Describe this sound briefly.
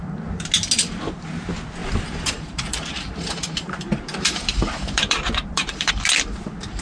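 Via ferrata lanyard carabiners clinking and scraping on the steel safety cable and iron rungs as a climber moves up. The metal clicks and jangles come irregularly.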